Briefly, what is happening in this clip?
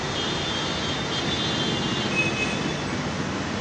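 Steady rumble of distant road traffic.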